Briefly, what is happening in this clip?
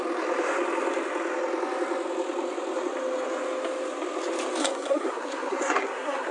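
JCB 3DX backhoe loader's diesel engine running steadily under load as the backhoe digs soil, with a few short sharp knocks scattered through it.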